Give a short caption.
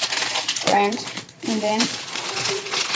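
Plastic bags crinkling and rustling as they are handled.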